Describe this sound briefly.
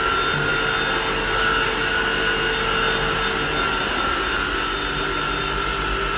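Hoover ONEPWR Evolve Pet cordless upright vacuum running at full speed on a hard floor, with a steady high motor whine.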